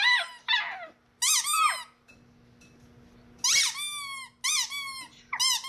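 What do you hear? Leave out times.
Plastic squeaky dog toy squeaking over and over as a Shiba Inu puppy bites and chews it, in quick runs of high-pitched squeaks that bend in pitch, broken by short pauses.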